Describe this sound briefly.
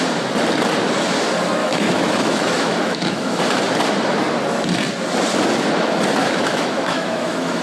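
Ground fireworks, fountains and gerbs spraying sparks, hissing and crackling continuously with rapid pops.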